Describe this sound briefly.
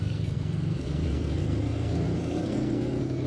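A motor vehicle engine running steadily and loudly, with a low hum that wavers slightly in pitch.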